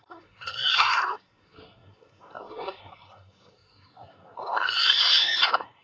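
Broody hen calling three times; the last call, near the end, is the longest and loudest.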